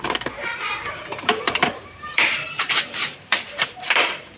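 Air filter housing clips on a Daihatsu Xenia's engine being snapped shut by hand: a handful of sharp plastic and metal clicks, two of them close together near the end.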